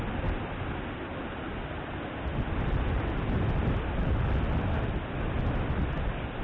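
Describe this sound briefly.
Steady rushing roar of a large waterfall close by, with heavier low rumbling surges at times.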